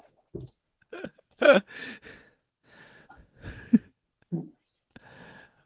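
Brief breathy chuckles, sighs and small mouth clicks from people on a video call, cut into short bits by silent gaps, with one louder voiced sound about one and a half seconds in.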